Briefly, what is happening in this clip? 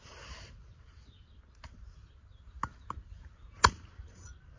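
Knife cutting raw goat meat and ribs on a wooden tree-stump chopping block: soft slicing and scraping strokes with several sharp knocks on the wood.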